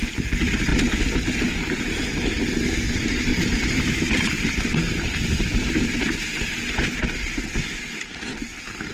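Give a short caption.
Mountain bike riding over loose, rocky dirt singletrack: tyre crunch and the bike rattling and clattering over rocks and roots, over a steady rush of wind on a chest-mounted camera microphone.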